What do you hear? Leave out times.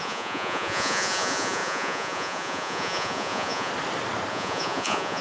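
A fishing rod being cast.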